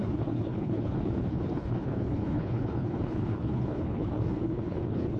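Motorcycle engine running steadily at highway speed, around 100 km/h, with wind and road noise rushing over the microphone.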